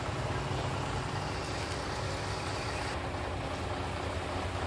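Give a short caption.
A truck-mounted mobile crane's diesel engine idling steadily, a low even rumble.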